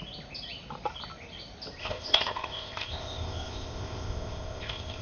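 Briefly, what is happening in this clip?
Tropical garden ambience: birds calling with quick repeated chirps over a steady high insect drone.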